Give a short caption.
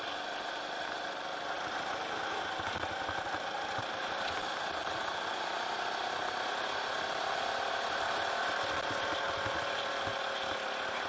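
Rental go-kart engine heard from the driver's seat at speed, its pitch rising and falling as the kart accelerates on straights and slows for corners.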